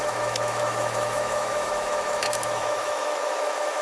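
Breaded asparagus spears deep-frying in a pan of hot oil: a steady crackling sizzle, with a couple of light clicks of chopsticks against a metal draining tray. A low hum underneath stops about three seconds in.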